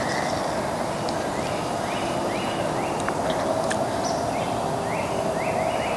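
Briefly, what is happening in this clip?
Birds calling outdoors.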